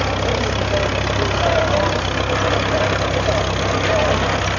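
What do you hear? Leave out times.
Vintage Massey-Harris tractor engine running at a low, steady speed as it pulls a reaper-binder past, with faint voices in the background.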